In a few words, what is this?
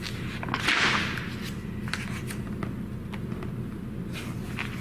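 magazine pages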